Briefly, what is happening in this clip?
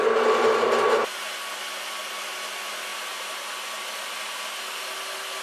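Bench drill press running with a faint steady whine while drilling pin holes through a wooden knife-style handle scale.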